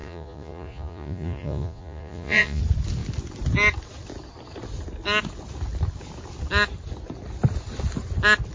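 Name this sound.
duck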